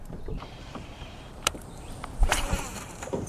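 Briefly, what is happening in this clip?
Handling sounds in a kayak while fishing.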